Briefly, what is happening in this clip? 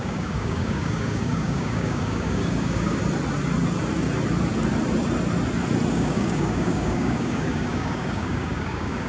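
Distant traffic.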